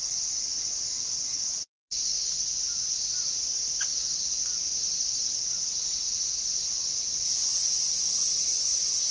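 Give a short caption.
Steady, high-pitched chirring of an insect chorus, with a fainter pulsing trill coming and going and a few small clicks.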